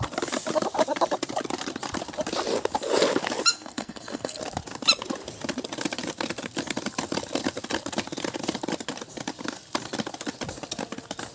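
Laying hens pecking layer feed from a wooden trough: a dense, uneven run of quick beak taps on the wood.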